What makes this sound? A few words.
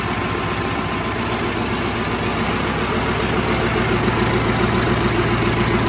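diesel engine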